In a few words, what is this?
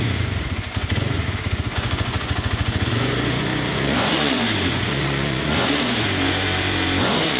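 motorcycle engine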